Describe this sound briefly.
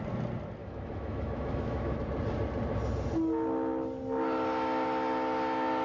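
Locomotive air horns sounding a series of long and short blasts.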